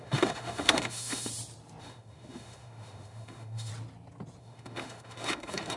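Hard plastic dashboard parts knocking and clicking as they are handled, with two sharp knocks about half a second in, over a steady low hum.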